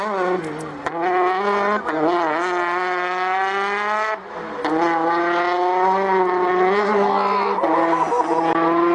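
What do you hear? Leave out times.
Rally car engine at high revs, its pitch rising and falling as it shifts up through the gears and lifts for corners.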